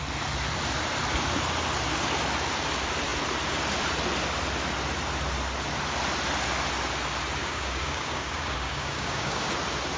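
Small waves breaking and washing up onto a sandy beach: a steady wash of surf.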